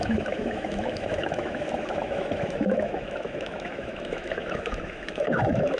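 Underwater sound heard through the camera: a steady muffled rush of water with scattered faint clicks, a short gurgle about two and a half seconds in and a louder gurgling burst about a second before the end.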